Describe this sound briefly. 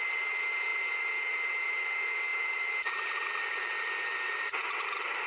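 Static hiss from a small AM/FM kit radio's speaker as its tuning knob is turned between stations.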